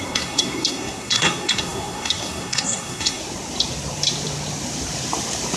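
Light, irregular clicks and ticks from a homemade recumbent trike's front suspension and steel frame as a foot presses down on the coil-over shock, loudest about a second in.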